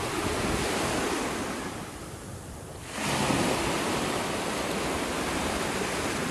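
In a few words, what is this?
sea waves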